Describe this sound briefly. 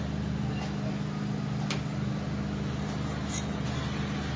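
Steady low hum of workshop machinery, with a few sharp metallic clinks as chrome steel fork tubes are handled and knock against each other and the rack.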